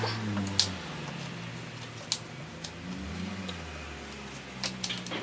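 Sharp clicks and taps of hand tools and fittings as a C-clip is worked off a car's charge pipe, the loudest about half a second in, over a low steady hum.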